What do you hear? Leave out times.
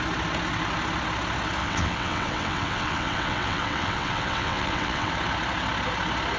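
Pierce fire engine's diesel engine idling steadily.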